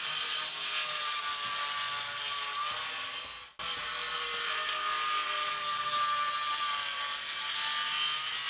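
Corded circular saw running and cutting through the roof deck and underlayment along a chalk line, a steady whine over the cutting noise as it slots the deck for an intake vent. The sound sinks and breaks off just before three and a half seconds in, then comes straight back at full level.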